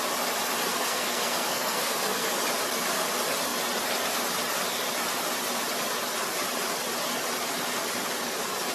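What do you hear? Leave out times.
Rice combine harvester running steadily under load, its engine and cutting and threshing works droning as it harvests partly flattened rice.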